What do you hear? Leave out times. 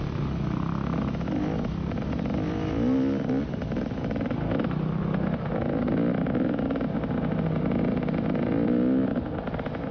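Off-road dirt bike engine heard close up.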